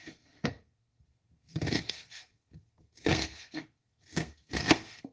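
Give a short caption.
Kitchen knife cutting through an onion on a cutting board, in irregular strokes with crisp crunches and knocks of the blade on the board. The knife is one its owner says needs sharpening.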